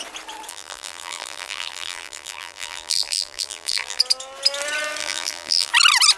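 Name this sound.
bird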